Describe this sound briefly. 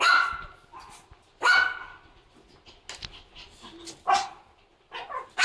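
French bulldog puppies barking while they wrestle in play.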